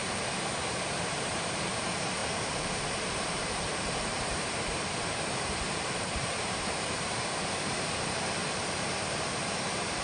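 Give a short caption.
Waterfall sliding down a broad sloping rock slab into a pool: a steady, even rushing of water.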